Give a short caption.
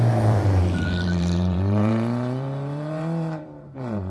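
Car engine through an aftermarket valvetronic exhaust, its resonator and rear muffler replaced with straight pipe: the revs climb and drop again and again.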